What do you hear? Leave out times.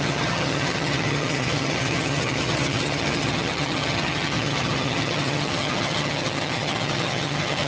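Peanut-processing line running: a steady motor hum with rapid vibration and the hiss and rattle of peanuts moving over steel trays and a belt conveyor.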